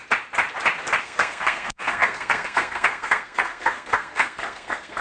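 A small audience clapping, a run of distinct, closely spaced claps that thins out and stops just before the end. There is a momentary dropout in the recording about two seconds in.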